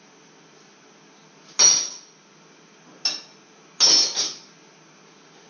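Metal cutlery clattering as a handful of forks and knives is handled and set down on the wooden counter: sharp clinks about two seconds in, again around three, a double clatter about four seconds in, and a faint one near the end.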